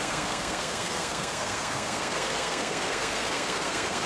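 Fast-flowing stream rushing steadily, a little louder about halfway through.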